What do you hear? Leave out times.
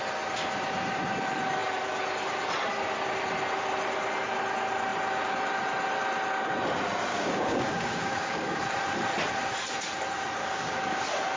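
Side-loading rubbish truck's engine and hydraulic compactor running as the packer arm sweeps bags round the hopper.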